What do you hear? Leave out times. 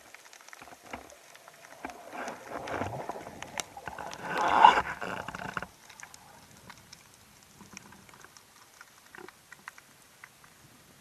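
Underwater sound of a diver moving along a rocky reef.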